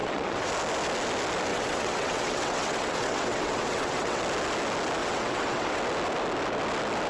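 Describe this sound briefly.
Wind rushing loudly over the microphone of a moving motorcycle, mixed with the motorcycle's engine running.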